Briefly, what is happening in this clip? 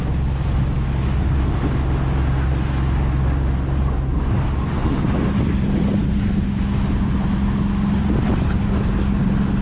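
25 hp Mercury four-stroke outboard motor running under way at a steady speed, holding an even pitch, with wind buffeting the microphone.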